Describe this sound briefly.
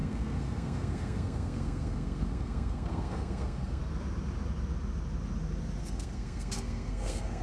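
A loud, steady low hum of a motor running close by.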